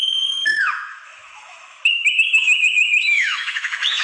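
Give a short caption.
Common iora (sirtu) calling: two long steady whistles, each ending in a quick falling slide.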